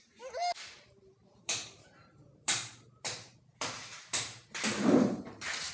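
A short wavering cry about half a second in, then a series of about seven sharp knocks or chops, each ringing briefly, roughly one every half second to second.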